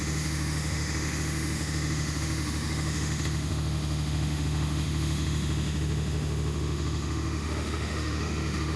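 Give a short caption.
1930s White Superpower truck tractor engine idling steadily, running for the first time in 30 years.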